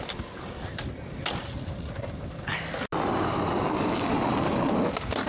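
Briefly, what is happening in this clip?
Skateboard wheels rolling over rough asphalt, with sharp clacks of the board popping and landing.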